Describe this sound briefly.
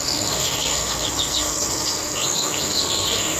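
Countryside ambience.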